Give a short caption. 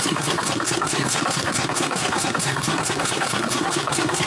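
An old stationary engine running steadily, with a rapid, even beat.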